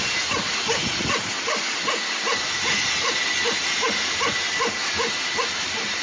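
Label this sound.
hand saw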